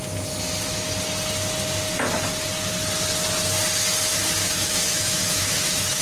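Water poured into spice masala frying in oil in an iron kadhai, sizzling and hissing, the sizzle swelling about four seconds in as the paste is stirred with a spatula. A single knock comes about two seconds in.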